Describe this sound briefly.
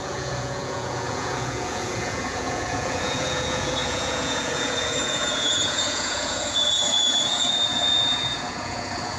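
Metra commuter train with a diesel locomotive and bilevel coaches passing close at speed, a steady loud rumble and clatter of wheels on rail throughout.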